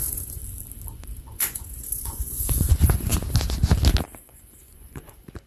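Rustling, knocking handling noise close to the microphone, louder toward the middle, then near silence from about four seconds in.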